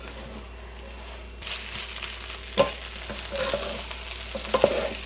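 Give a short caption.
Fried rice sizzling in a hot non-stick wok as two wooden spatulas stir and toss it.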